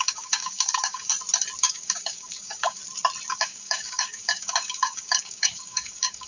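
Metal spoon stirring Bisto gravy powder into water in a ceramic mug to make a slurry, clinking against the inside of the mug about four times a second. Lamb meatballs sizzle softly in butter in a cast iron frying pan underneath.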